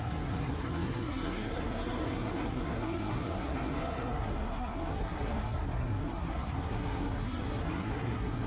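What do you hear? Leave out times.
A vehicle driving at steady speed: a constant rumble of engine, road and wind noise on the microphone.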